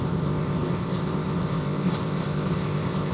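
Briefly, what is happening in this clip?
Small cruiser's engine idling steadily, a low even hum with faint regular ticks over a background hiss.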